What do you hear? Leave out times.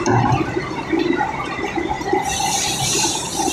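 Construction-site noise: a steady high hiss.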